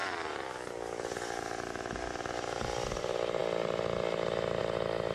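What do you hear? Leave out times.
McCulloch Pro Mac 570 two-stroke chainsaw idling.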